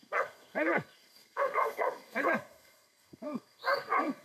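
A dog barking over and over, about two barks a second, with a brief gap about three seconds in.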